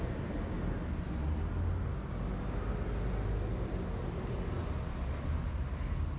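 City street noise: a steady wash of traffic with an uneven low rumble.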